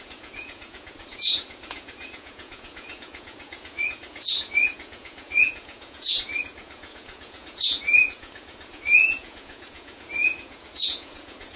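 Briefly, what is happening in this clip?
Common myna nestlings begging in the nest.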